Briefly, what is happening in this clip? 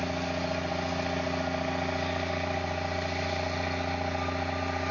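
Diesel engine of heavy road-construction machinery running steadily at a constant pitch.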